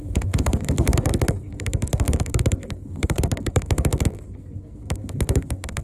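Rapid rattling clatter in bursts over a steady low hum, from a vehicle travelling over a rough road. The clatter thins out about four and a half seconds in and picks up again near the end.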